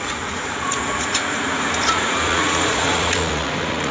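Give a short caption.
Scissors cutting a thin aluminium drink can, giving a few scattered sharp clicks and crinkles over a steady low hum.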